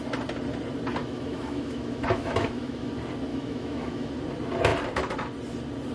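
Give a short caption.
Food processor motor running steadily while shredding Brussels sprouts.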